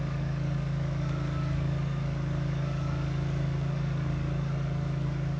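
Small engine of a modified ride-on mower used to unclog a flooded sand bunker's drain, running steadily at an even pitch, like a lawnmower.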